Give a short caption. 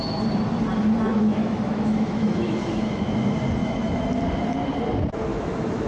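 A Keikyū Line electric train running along the station platform.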